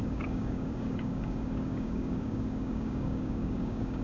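Steady low electrical hum and hiss of a Ring indoor camera's audio feed, with a few faint short ticks.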